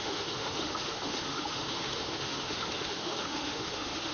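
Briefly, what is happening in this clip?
Small rock waterfall spilling into a koi pond: a steady splashing trickle of running water.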